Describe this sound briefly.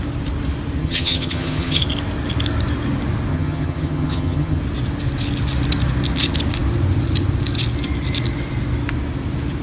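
Small sharp clicks and ticks of hand work.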